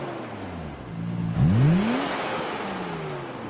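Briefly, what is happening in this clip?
Nissan Skyline GT-R R32's twin-turbo RB26 straight-six, built to about 650 horsepower, idling.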